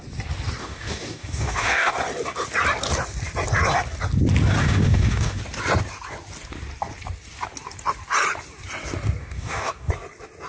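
Two dogs, an Anatolian shepherd dog and an American Staffordshire terrier, play-fighting: irregular dog noises and scuffling, loudest about four to five seconds in.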